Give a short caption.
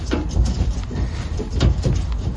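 Hands working metal mounting hardware behind a perforated steel MOLLE panel: irregular small clicks, scrapes and knocks.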